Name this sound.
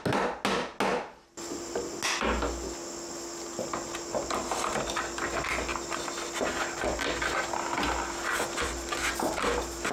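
hammer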